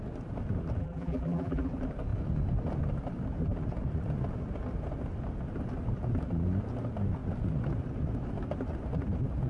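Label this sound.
rain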